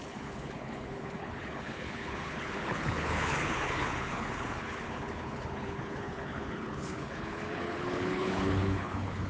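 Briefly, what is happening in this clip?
Road traffic.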